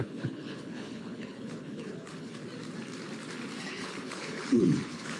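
Low, steady murmur and room noise of a seated audience in a large hall, with one short voice sound about four and a half seconds in.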